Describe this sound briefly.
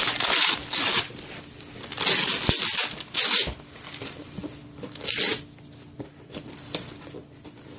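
Gift wrapping paper being ripped off a cardboard gift box by hand in several separate rips, with paper crinkling and rustling between them.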